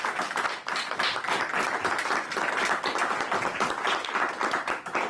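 Audience applauding: many hands clapping in a dense, even stream that stops abruptly near the end.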